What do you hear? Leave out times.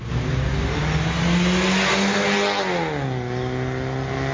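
Toyota Vios NCP93's four-cylinder engine accelerating through a new full stainless steel exhaust system.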